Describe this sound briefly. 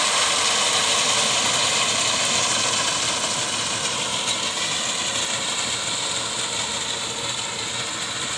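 Tractor's diesel engine running under load as it drives a front-mounted reaper cutting wheat. The sound fades steadily as the tractor moves away.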